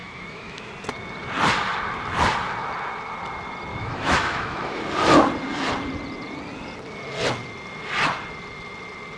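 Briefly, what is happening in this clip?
Outdoor ride audio played back several times faster than real.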